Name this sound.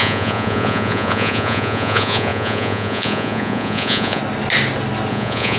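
plastic clip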